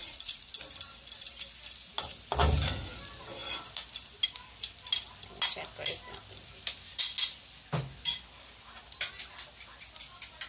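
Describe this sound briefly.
Chopped ham, garlic and onion sizzling in hot oil in a steel wok while a metal slotted spatula stirs and scrapes against the pan.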